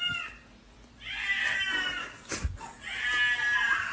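Cat giving long, drawn-out meows: the end of one at the start, then two more of about a second each. A single thump falls between the second and third meow.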